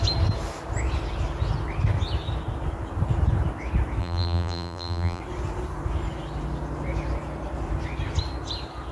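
Small songbirds chirping, short high chirps about one to two a second, over a low uneven rumble.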